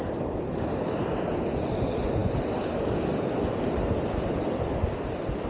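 Surf breaking and washing up the beach, with wind buffeting the microphone: a steady rushing noise that swells slightly about half a second in.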